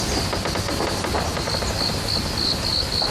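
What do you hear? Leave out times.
Insects chirping in a steady, rapid pulsing trill.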